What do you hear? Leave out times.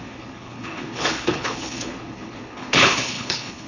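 Metal baking sheets clanking and scraping against the oven racks as they are pulled out, with five sharp knocks spread through.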